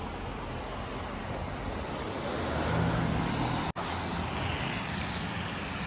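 A vehicle on the move: a steady low rumble of road and wind noise. It swells about three seconds in and drops out for an instant about a second later.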